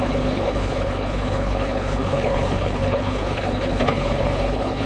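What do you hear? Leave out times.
Diesel engine of a JCB 3DX backhoe loader running steadily at an even speed while the machine works.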